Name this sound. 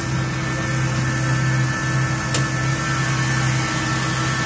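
car engine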